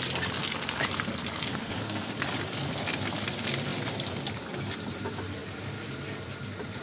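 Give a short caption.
Off-road vehicle's engine running as it drives along a rutted mud track, with a steady rushing noise from the tyres in the mud.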